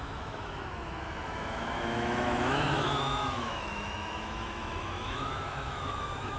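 Quadcopter drone's propellers buzzing, the whine gliding up and down in pitch as the motors change speed, loudest about two and a half seconds in as it flies close.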